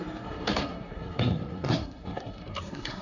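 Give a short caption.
Stunt scooter's polyurethane wheels rolling over concrete with a steady low rumble, broken by several sharp knocks and thuds of the scooter hitting the ramp.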